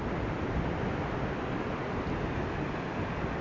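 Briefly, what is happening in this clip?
Ocean surf breaking on a sandy beach at low tide: a steady wash of several lines of waves breaking and running in as whitewater.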